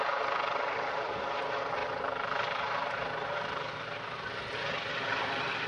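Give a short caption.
Eurocopter EC135 P2 helicopter hovering and manoeuvring low.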